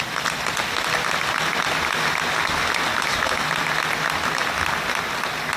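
Audience applauding, a dense patter of claps that thins out near the end.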